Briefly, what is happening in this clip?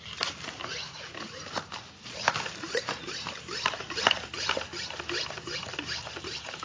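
A Smith Contractor 2-gallon hand-pump garden sprayer being pumped up to pressure.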